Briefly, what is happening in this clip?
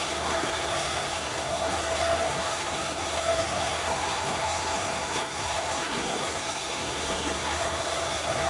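Band saw on a firewood-processing machine running steadily while cutting blocks of firewood. Its hum sags slightly in pitch several times as wood is pushed into the blade, over a constant rasp of sawing.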